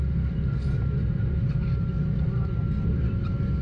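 A motor running steadily: an even low rumble with a faint, constant hum above it.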